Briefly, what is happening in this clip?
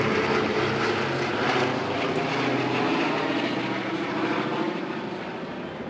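Boeing B-17 Flying Fortress's four radial piston engines droning as the bomber flies overhead, a steady multi-engine propeller drone.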